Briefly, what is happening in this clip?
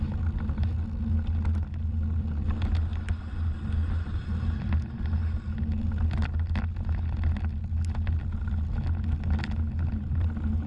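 Mountain bike riding over a rocky trail: a steady low rumble of tyre and wind on the microphone, broken by frequent sharp knocks and rattles as the bike hits bumps.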